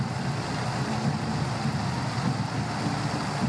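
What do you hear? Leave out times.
Steady rumble of a small children's caterpillar-train roller coaster running around its steel track.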